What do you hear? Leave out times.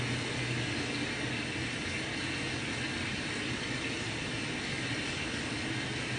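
Steady droning noise: a low hum under an even hiss, with no breaks or changes.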